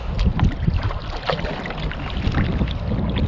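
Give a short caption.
Wind rumbling on the microphone aboard a kayak on the water.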